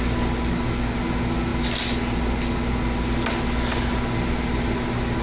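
Steady room hum: a constant low drone with a faint steady tone, broken by a brief soft hiss about one and a half seconds in and two faint clicks a little later.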